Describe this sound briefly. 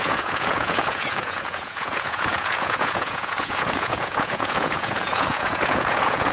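Steady rushing noise of wind and the churning wake water behind a moving boat, swelling and easing a little in level.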